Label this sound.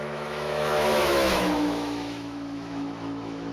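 race car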